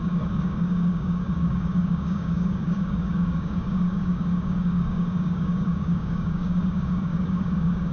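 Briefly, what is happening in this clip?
Steady airliner cockpit noise in flight: airflow and engine drone, with a strong low hum and a fainter steady high tone.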